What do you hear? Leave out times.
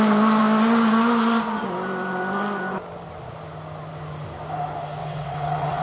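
Rally car engines revving hard one after another on a gravel stage, each note climbing and stepping through gear changes as the car accelerates past, with tyres skidding on gravel.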